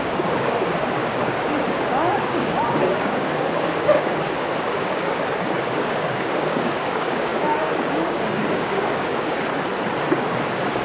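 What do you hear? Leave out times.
Steady, even rushing of a stream, with a few brief knocks.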